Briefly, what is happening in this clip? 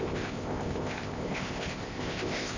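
A long goods train of covered freight wagons rolls past at close range, its steel wheels clattering over the rail joints in a dense rumble.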